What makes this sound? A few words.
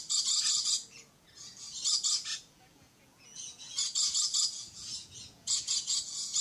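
lorikeet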